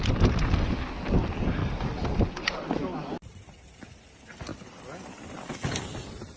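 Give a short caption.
Mountain bike ridden fast down a dirt trail, heard from a camera mounted on the bike: wind rushing over the microphone with the rattle and knocks of the bike jolting over bumps.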